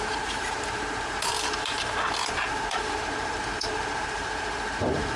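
Handling noise from two gold UHF wireless microphones being picked up and held together: a scatter of light clicks and taps from their metal and plastic bodies, then a dull knock near the end, over a faint steady hum.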